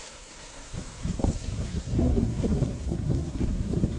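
Wind buffeting a moving microphone while skiing downhill: a gusty low rumble that sets in about a second in and stays uneven.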